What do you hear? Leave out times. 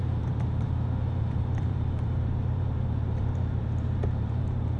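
Steady low hum of background room noise, with a few faint clicks of a computer mouse scattered through.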